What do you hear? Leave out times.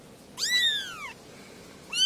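Kittens meowing over and over in short, high-pitched mews that each rise and fall.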